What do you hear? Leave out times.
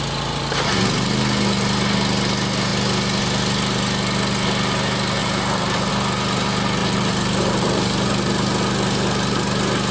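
Engine-driven 350 bar sewer jetter running steadily, its high-pressure water jet hissing through a 1/4-inch sewer nozzle inside a plastic pipe as it shreds a piece of chicken.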